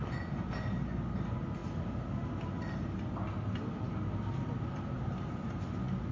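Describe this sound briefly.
Model train running on an overhead ceiling track: a steady rumble with a faint steady whine above it, and a few sharp clicks and clinks.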